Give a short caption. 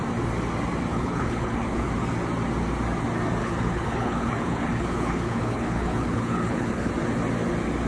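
Steady, loud rumble of a subway station, with low humming tones under an even wash of noise and no voices standing out.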